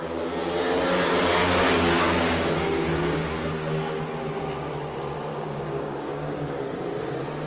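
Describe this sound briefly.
A pack of four speedway motorcycles racing, their 500cc single-cylinder methanol engines running flat out.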